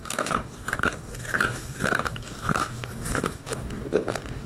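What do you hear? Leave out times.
Close-miked crunching, biting and chewing into a small clip-on microphone held at the mouth, in quick irregular crackles and clicks.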